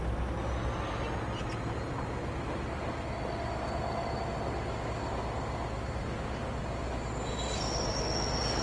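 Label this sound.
diesel locomotive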